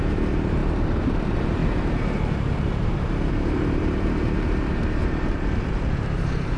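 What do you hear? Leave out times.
Motorcycle engine running at road speed with a steady rush of wind over the helmet-mounted microphone. The engine note rises and falls a few times.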